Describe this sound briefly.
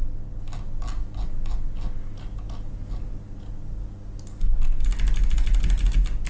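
Keystrokes on a computer keyboard.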